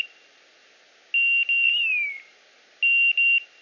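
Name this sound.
beeper collar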